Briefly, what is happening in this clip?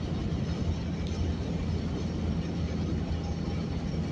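Suzuki Swift GTi's G13B four-cylinder engine and tyres running at a steady cruise, heard from inside the cabin as an even low hum with road noise.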